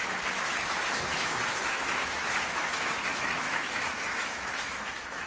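Large seated audience applauding, a steady wash of many hands clapping that eases slightly near the end.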